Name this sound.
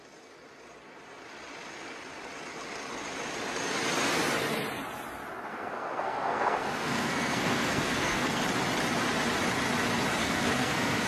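steam car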